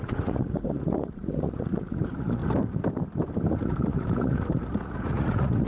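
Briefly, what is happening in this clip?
Wind buffeting the microphone aboard a small open fishing boat, with many short knocks and thumps against the boat as a wahoo is landed and handled at the gunwale.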